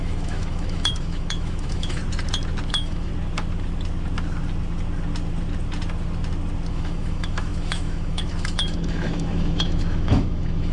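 Light metallic clinks and taps of sailboat rigging hardware on the mast as it is handled, many of them short and ringing, with a dull knock near the end, over a steady low engine hum.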